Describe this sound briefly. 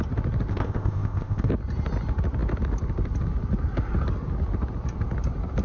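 Loud, steady rumble with wind buffeting the microphone, recorded from a vehicle moving along a road beside a freight train of autorack cars, with scattered small clicks and rattles through it.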